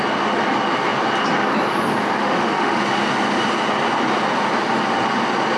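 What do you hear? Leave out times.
Running sound inside a JR East E233 series commuter car, recorded in motor car MoHa E233-1043 between stations: a steady rumble of wheels on rail with the hum of the traction motors.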